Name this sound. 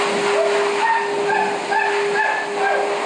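dog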